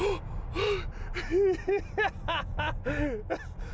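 A man gasping and crying out in a string of short yelps, each rising then falling in pitch, about three a second, with sharp breaths between them. A low rumble runs underneath.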